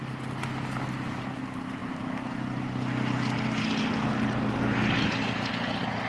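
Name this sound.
engine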